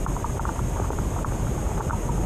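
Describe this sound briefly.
Crucian carp feeding underwater.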